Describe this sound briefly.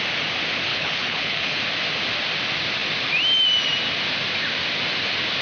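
Ornamental cascade fountain: a steady, even rush of water falling over a wall into a basin.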